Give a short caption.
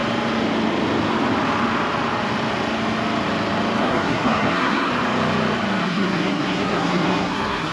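Car engines running, with the engine note shifting up and down in pitch a few times as cars move off.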